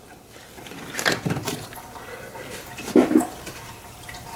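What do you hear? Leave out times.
Metal hand tools clinking and rattling.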